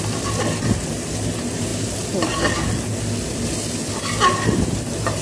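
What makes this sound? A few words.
frying onions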